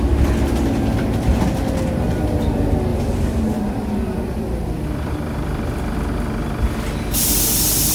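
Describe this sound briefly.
Inside a Scania OmniCity city bus: the engine and driveline wind down in pitch as the bus slows to a stop.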